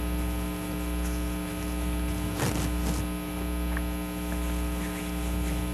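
Steady electrical mains hum with a stack of overtones, at a low level, with a couple of faint rustles about two and a half seconds in.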